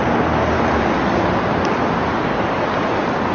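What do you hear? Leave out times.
Steady city street ambience: continuous road-traffic noise with a low rumble underneath.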